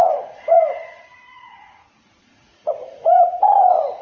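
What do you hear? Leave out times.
Spotted dove cooing.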